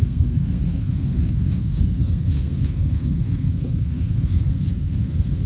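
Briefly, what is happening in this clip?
Fine-tooth comb scratching through short, coarse hair and a flaky, dandruff-covered scalp in quick repeated strokes, over a steady low rumble.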